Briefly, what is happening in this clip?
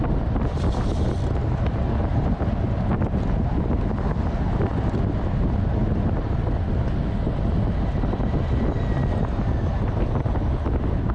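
Steady wind buffeting a bicycle-mounted camera's microphone at racing speed, about 40 to 46 km/h, with low road and tyre rumble under it.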